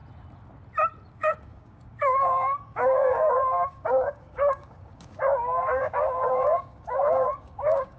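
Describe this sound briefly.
Three beagles baying on a rabbit's scent, the pack in full cry.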